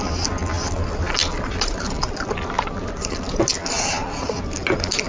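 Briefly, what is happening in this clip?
A person chewing mouthfuls of rice and curry close to the microphone, with irregular sharp wet mouth clicks.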